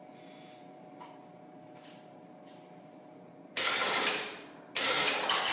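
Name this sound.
winch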